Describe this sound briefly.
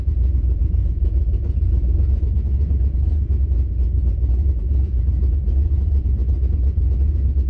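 Cammed 351 Windsor V8 in a Fox-body Mustang idling, heard from inside the cabin: a loud, steady low rumble with no revving.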